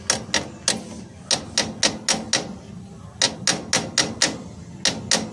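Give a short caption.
Light, sharp taps of a wrench used as a hammer on a plastic tube, driving a new kick-starter oil seal into its bore in the engine side cover.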